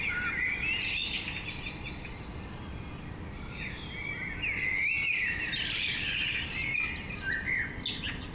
The birds were singing so loudly I couldn't sleep, so I decided to record them instead, by suspending a pair of Naiant X-X microphones out of the window.